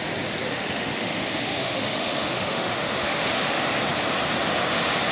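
Steady rushing and splashing of floodwater churned up by cars driving through a flooded street, slowly growing louder.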